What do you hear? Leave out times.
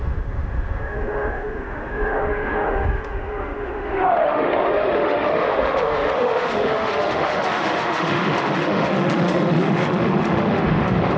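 F-15 fighter jet's twin turbofan engines. First a steady whine over a low rumble.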